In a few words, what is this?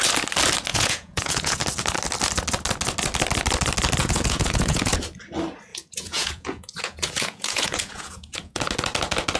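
plastic wrapper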